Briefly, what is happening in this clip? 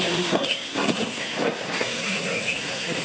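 Electric RC monster trucks running flat out: high-pitched motor and gear whine over loud tyre hiss, with a few sharp knocks as a truck hits and lands off a ramp.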